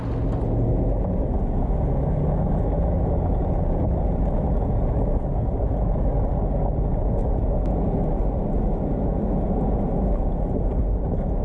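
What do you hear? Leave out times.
Pickup truck towing a loaded utility trailer, driving along: a steady low rumble of engine and road noise, picked up by a camera mounted on the back of the truck.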